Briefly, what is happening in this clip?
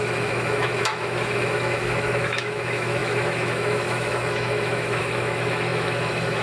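Electric motor of a horizontal boring machine humming steadily.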